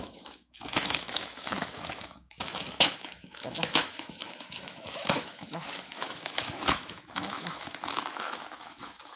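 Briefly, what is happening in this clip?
Gift wrapping paper and plastic being torn and crumpled by hand as a present is unwrapped: irregular rustling, crinkling and ripping with short pauses.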